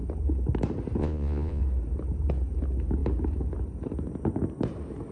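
Many fireworks and firecrackers going off across a city at once: a dense, irregular crackle of overlapping bangs and pops over a steady low rumble that eases off about four seconds in.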